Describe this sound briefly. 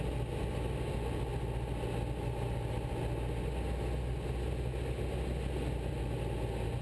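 Piston engine and propeller of a single-engine light aircraft droning steadily, heard inside the cabin.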